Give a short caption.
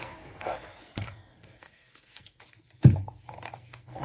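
Pressing a paper-pieced quilt block with a small Oliso mini iron on a wool pressing mat: paper and fabric rustling as the iron is pushed and the block is handled.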